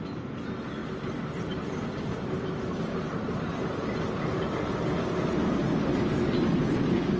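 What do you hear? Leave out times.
Class 08 diesel shunter running on the move with a small locomotive in tow: a steady engine and wheel rumble that grows louder as the train approaches.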